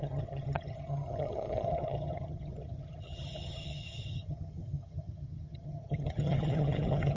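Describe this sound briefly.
A scuba diver breathing through a regulator underwater: a short hiss of inhalation.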